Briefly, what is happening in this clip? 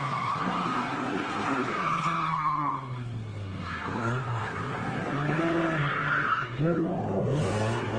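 Drift cars, a Ford Mustang and a Nissan 240SX, sliding with engines revving up and down and tyres squealing in two long stretches.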